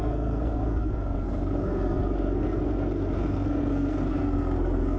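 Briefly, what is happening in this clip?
Royal Enfield motorcycle engine running steadily under way, heard from on board. Its pitch rises and falls a little through the bends, over a steady low wind rumble on the microphone.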